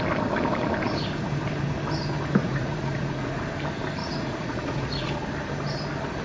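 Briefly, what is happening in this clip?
Raw chicken pieces handled and dropped by hand into a large aluminium pot of wet tomato-and-onion masala: wet handling sounds and a few sharp knocks.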